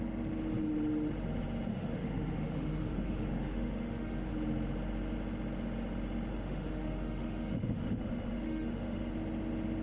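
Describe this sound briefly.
Case CX39B mini excavator's diesel engine running steadily under the boom and arm, heard close up from on the machine, with a few tones coming and going as the arm works.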